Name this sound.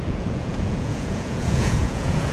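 ocean waves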